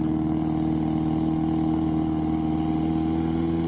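GAZ-63 truck engine running steadily under load as the truck wades hood-deep through a river, its pitch creeping slightly upward.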